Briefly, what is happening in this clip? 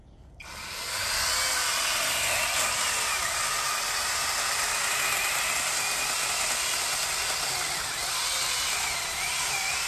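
A cordless 21-volt Eurox battery chainsaw with a 12-inch bar, cutting steadily through a thick jackfruit branch.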